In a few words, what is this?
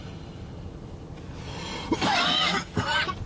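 cough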